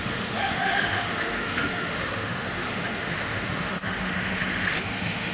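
Steady rumble of vehicle engines idling outdoors, with faint voices murmuring underneath.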